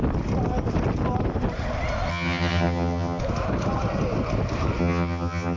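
Wind buffeting a helmet-mounted camera's microphone as a BMX rider races down a dirt track, a loud, steady rushing. A distant announcer's voice is faintly heard through it.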